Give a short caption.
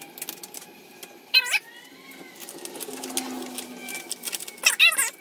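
Vinyl wrap film being squeegeed and pressed onto a car door by hand, pushing the air out from under it.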